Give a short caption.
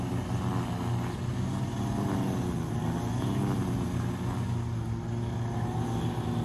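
A steady low engine drone, its pitch wavering slowly, with no break.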